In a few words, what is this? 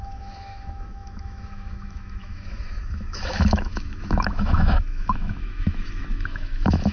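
water splashing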